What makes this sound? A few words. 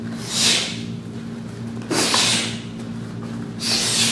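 breath exhalation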